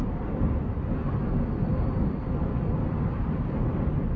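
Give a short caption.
Steady road and engine noise heard from inside a car driving on an asphalt road.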